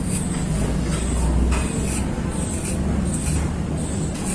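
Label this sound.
safety razor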